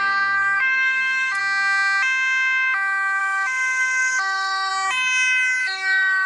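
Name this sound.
siren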